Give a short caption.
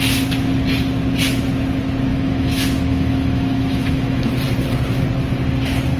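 Steady electric hum of a running Lennox PureAir air purification demonstration unit, its fan motor running at a constant pitch, with a few soft clicks and rustles scattered through.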